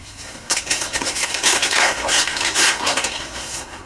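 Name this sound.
paper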